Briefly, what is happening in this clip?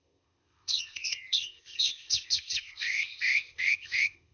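Javan pied starling (jalak suren) singing in loud, chattering bouts separated by short pauses: harsh, scratchy notes and quick runs of short falling notes.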